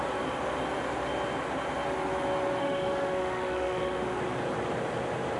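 Yanmar 6AYM-WST six-cylinder marine diesel idling steadily just after starting. A faint high-pitched beep repeats about five times in the first four seconds.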